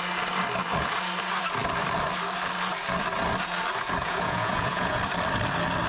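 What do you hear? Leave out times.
A few knocks.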